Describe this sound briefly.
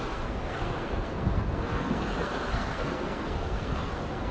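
Sea swell washing and breaking against rocks, with wind buffeting the microphone.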